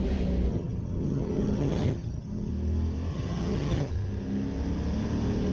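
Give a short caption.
Turbocharged two-valve V8 of a Ford Mustang Bullitt at full throttle on a quarter-mile drag pass, loud and deep as heard inside the cabin.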